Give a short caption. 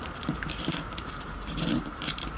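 Origami paper being folded and creased by hand: irregular crinkles and sharp ticks of the paper under the fingers. A steady faint whine sits underneath throughout.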